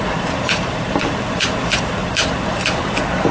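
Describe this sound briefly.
Scissors snipping the stems of a potted plant.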